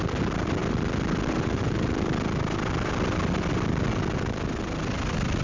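Steady engine and rotor noise of a helicopter, heard from inside the aircraft, a dense unbroken rumble.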